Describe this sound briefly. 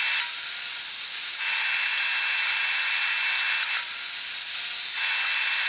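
Jobsite table saw running while a half-lap is cut with a crosscut-fence jig.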